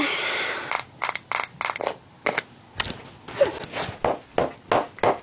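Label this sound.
makeup sponge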